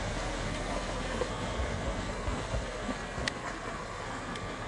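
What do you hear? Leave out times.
River water rushing steadily at a crossing.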